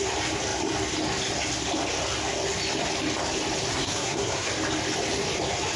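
A steady rushing noise like running water, with no clear beginning or end.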